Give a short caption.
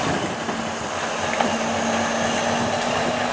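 Class 60 diesel locomotive, with its eight-cylinder Mirrlees engine, running light engine slowly past with a steady engine drone.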